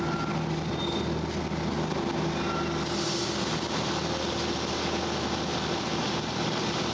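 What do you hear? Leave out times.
Darjeeling Himalayan Railway toy train running along the track, heard from inside a coach as a steady rolling rumble and rattle.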